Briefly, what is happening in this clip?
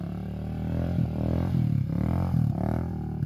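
Small quad (ATV) engine running, its pitch rising and falling again and again as it is throttled up and eased off while riding.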